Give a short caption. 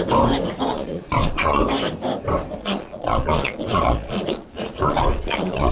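Pietrain piglets squealing and grunting in rapid, dense calls as they are caught and held for iron injections.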